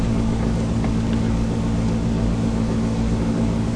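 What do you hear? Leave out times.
Air conditioner running in the background: a steady low hum over an even hiss.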